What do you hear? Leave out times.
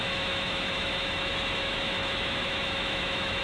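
Align T-Rex 450SE V2 electric RC helicopter heard from its on-board camera: the motor, gears and rotor make a steady whine with several held tones, nearly constant in pitch, as it hovers.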